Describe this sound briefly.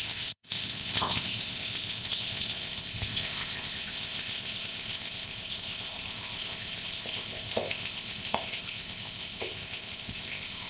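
Marinated fish pieces sizzling in hot coconut oil as they are laid into the pan.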